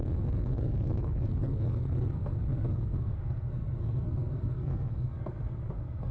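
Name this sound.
background rumble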